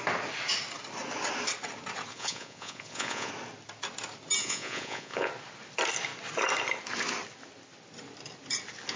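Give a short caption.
A metal pick and pliers clicking, clinking and scraping against the metal clutch bearing housing of a Monarch lathe. The sounds come irregularly.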